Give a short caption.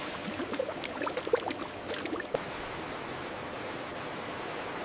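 A thick stream of oil pouring into a stainless steel tank: a steady rushing splash.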